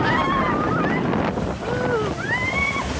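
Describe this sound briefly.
Riders screaming and yelling in rising and falling cries as a log-flume boat runs down its drop.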